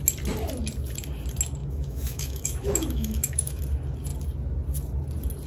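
Metal key rings and attachments on a bundle of self-defense keychains clinking lightly as they are handled, in scattered small clicks and jingles.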